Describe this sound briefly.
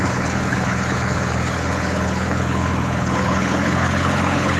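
A boat engine running steadily, an even low drone that holds one pitch throughout.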